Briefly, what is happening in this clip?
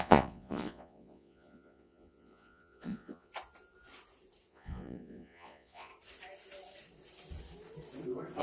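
A few sharp knocks and clicks.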